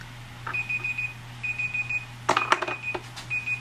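Tablet countdown-timer alarm beeping at a high pitch, in repeated runs of rapid beeps: the 30-second time limit is up. A short loud burst comes about two and a half seconds in, and the beeping stops just before the end.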